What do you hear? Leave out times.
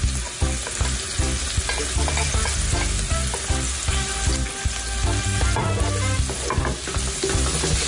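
Sliced onions sizzling in hot oil in a large aluminium pot on medium-high heat, a steady frying hiss. A wooden spatula stirs them, scraping and tapping against the pan with small clicks.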